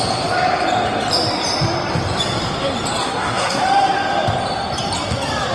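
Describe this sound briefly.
Basketball game in a large echoing gym: a ball bouncing on the hardwood court, sneakers squeaking a few times, and players and spectators calling out throughout.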